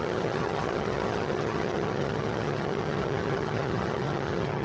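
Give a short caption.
Race car running at speed, heard from inside the car.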